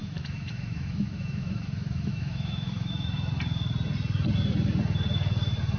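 A low, steady motor-like rumble that grows louder about four and a half seconds in, with faint high chirps and a few small ticks above it.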